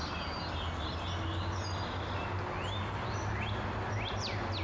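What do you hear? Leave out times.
Wild birds chirping.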